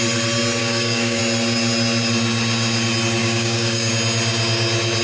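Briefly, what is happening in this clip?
Long-throw dual-action polisher running steadily, working a microfiber cutting pad with cutting compound over the paint: a steady hum with a rapid flutter.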